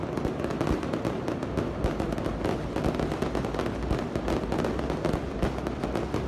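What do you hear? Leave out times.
A dense fireworks barrage: aerial bursts and crackling bangs going off in rapid, overlapping succession without a pause.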